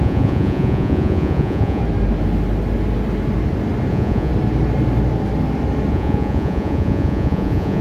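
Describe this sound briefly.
Scania articulated bus heard from inside the cabin while under way: a steady engine and road rumble, with a faint whine that rises slowly in pitch as the bus gathers speed.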